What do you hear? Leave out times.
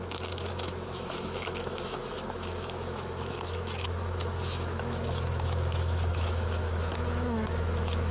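Honeybees buzzing around the hive close to the microphone, with small crackles and rips of newspaper being picked and peeled off the seam between two hive boxes.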